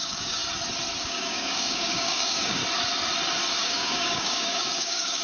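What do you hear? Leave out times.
Steam hissing steadily from the BR Standard Class 7 'Britannia' steam locomotive 70013 Oliver Cromwell.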